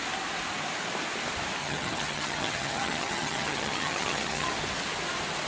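Shallow creek water rushing steadily over small sandstone ledges and step-like cascades, with a single soft thump about one and a half seconds in.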